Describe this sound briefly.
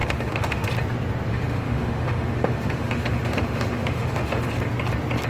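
A wooden spatula stirring a thick bread-and-broth porridge in a stainless-steel pot, with many small irregular scrapes and clicks against the pot, over a steady low hum.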